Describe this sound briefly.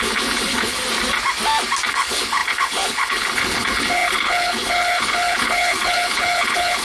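3D printer printing at about 100 mm/s: its stepper motors whir in quick, ever-changing tones as the print head darts back and forth, over the steady hiss of the cooling fan.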